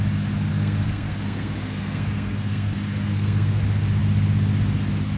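A steady low engine hum with a few even tones, over a rush of background noise.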